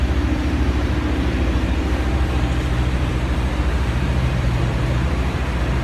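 Underbody-mounted Cummins Onan generator running at a steady speed just after being started, a constant low engine hum with a slight pulsing.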